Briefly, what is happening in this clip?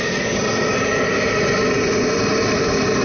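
1949 Bolinder-Munktell BM20 tractor engine running steadily.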